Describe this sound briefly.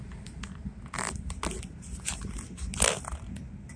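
Steady low rumble inside a moving vehicle's cabin, overlaid by scattered crackles and clicks of a phone being handled against the dashboard.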